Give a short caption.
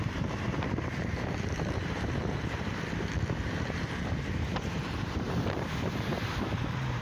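Honda CG 125's single-cylinder four-stroke engine running steadily while the bike is ridden. Wind buffets the microphone, and the engine note shifts several times.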